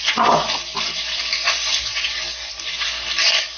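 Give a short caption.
Chicken pieces sizzling in hot oil with ginger and onion in a stainless steel pot while a spatula stirs and scrapes, giving many small clicks against the pot.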